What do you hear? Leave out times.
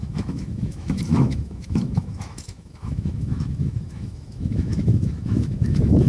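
A young cutting-bred colt loping circles in deep sand, its hoofbeats thudding in a running rhythm.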